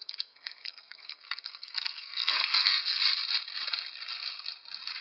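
Clear plastic packaging bag crinkling and rustling as a CPU cooler's pump and radiator are pulled out of it, loudest about two to four seconds in.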